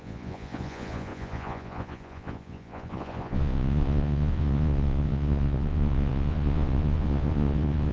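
Strong wind buffeting the microphone over the rush of surf breaking on the beach. About three seconds in it becomes much louder and heavier, a deep, steady wind roar.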